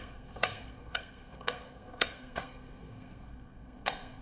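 Plastic Othello discs clicking on the board as they are placed and flipped by hand, sharp single clicks about twice a second with a louder one about four seconds in.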